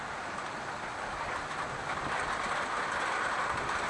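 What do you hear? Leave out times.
Heavy rain in a thunderstorm, a dense steady hiss.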